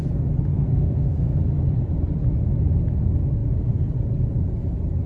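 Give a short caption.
Steady low rumble of a car driving on city streets, heard from inside the cabin.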